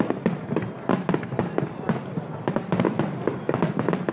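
Aerial shells of a Japanese fireworks display bursting one after another, about four sharp bangs a second in an irregular, overlapping barrage.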